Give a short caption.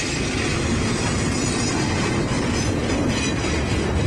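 Double-stack intermodal freight train's container well cars rolling steadily past, the wheels rumbling and clattering on the rails, with high wheel squeal wavering on and off above it.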